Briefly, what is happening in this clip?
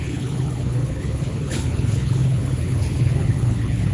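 Street traffic.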